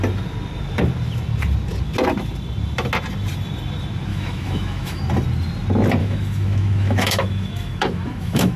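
Scattered sharp metal clicks and knocks as the tailgate's key-lock rod and its clips are pried and worked loose by hand inside the door panel, over a steady low hum.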